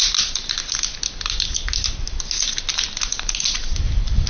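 Foil Pokémon booster pack wrapper crinkling and crackling in the hands as it is worked at and pulled to tear it open: a steady run of irregular, sharp crackles.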